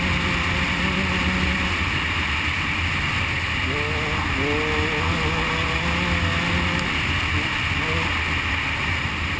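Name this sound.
motorcycle engine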